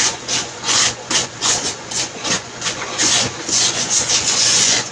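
Plastic spoon scraping and scooping food in a white disposable takeout container: repeated short, quiet scrapes, two or three a second, running together near the end.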